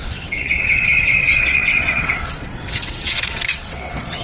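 A small animal's high, even trill, lasting about two seconds, then a short cluster of light plastic clicks and rattles about three seconds in as an LED fender side-marker lamp and its wire connector are handled.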